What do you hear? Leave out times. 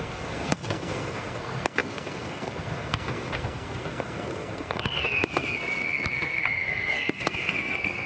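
Fireworks display: a continuous barrage of aerial shell bursts and crackle, with many sharp bangs.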